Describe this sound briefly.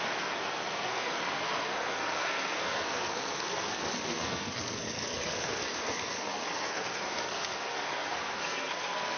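Standard Gauge tinplate toy trains running on three-rail metal track: a steady rumble and clatter of wheels and electric motors.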